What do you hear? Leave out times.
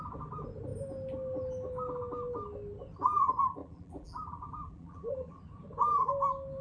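Local Javanese zebra dove (perkutut) cooing.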